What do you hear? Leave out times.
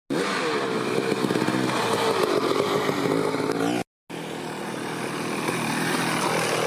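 Off-road dirt bike engines revving, their pitch rising and falling with the throttle, across several short clips that break off abruptly.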